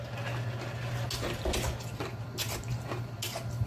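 A person gulping a drink from a large glass mug close to the microphone: a handful of wet swallows and mouth clicks, spaced roughly a second apart.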